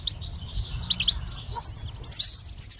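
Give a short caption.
European goldfinch singing: a long run of quick twittering and chirping notes.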